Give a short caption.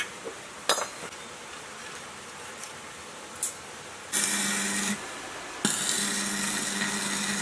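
A few metal clinks and knocks from a socket wrench working a rusty bracket on a diesel engine's sheet-metal water tank.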